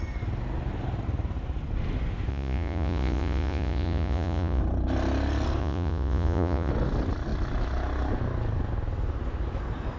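Motorcycle running steadily through town traffic, heard from the pillion seat, with a heavy low rumble of wind on the microphone.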